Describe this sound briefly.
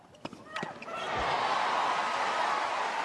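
Tennis rallies: a sharp pop each time a racquet hits the ball, with the players' loud grunts falling in pitch on their shots.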